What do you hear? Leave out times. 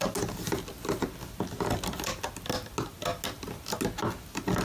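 Plastic Rainbow Loom hook clicking and tapping against the loom's plastic pegs as rubber bands are hooked and looped up: many small, irregular clicks.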